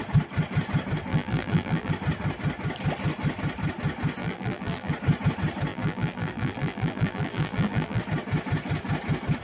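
Small engine of an outrigger fishing boat running steadily, a regular beat of about five pulses a second.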